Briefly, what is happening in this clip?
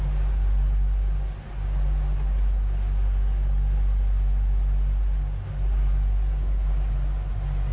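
Twin Suzuki outboard engines running steadily at about 1450 rpm, pushing the boat at slow cruise.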